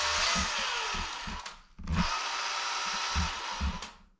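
Tamiya Grand Hauler RC truck's electric motor and gearbox whining in two throttle bursts of about two seconds each, with the truck stuck and hardly moving. The wheels spin because the drive has no power divider or locked axle.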